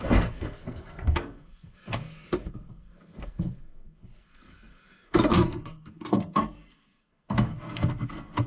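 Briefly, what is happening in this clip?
Irregular knocks, clanks and rattles as a Coleman portable propane camp grill is opened and set up and a small propane cylinder is handled and fitted to it.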